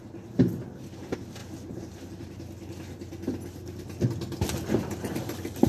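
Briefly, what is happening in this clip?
Heavy cardboard cargo boxes being shifted and set down on a truck's cargo bed: a few dull thuds and scuffs.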